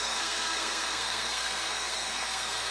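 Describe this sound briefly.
Angle grinder with a flap disc grinding the thread off a steel M8 bolt: a continuous, steady motor whine over grinding noise.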